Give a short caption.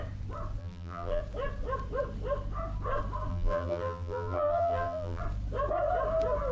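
Animal cries: many short yelps in quick succession.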